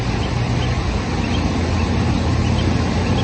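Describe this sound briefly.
A steady low hum, with a few faint, short peeps from ducklings scattered through it.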